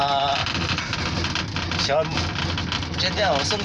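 Voices speaking in short phrases over a steady low hum.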